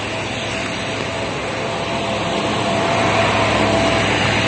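Steady hiss of traffic and rain on a wet road, with a passing vehicle's engine hum growing slowly louder.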